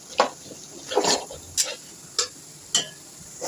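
Flat metal spatula scraping and knocking against a kadhai as mashed potato is stirred and fried in ghee: about six strokes a little over half a second apart, over a faint sizzle of the hot ghee.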